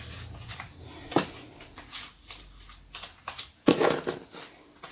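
Cards handled on a wooden table: a few soft taps and knocks, the loudest about four seconds in.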